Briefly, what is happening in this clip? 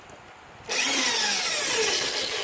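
Old corded drill spinning a case trimmer's cutter against the mouth of a brass rifle case, trimming it to length.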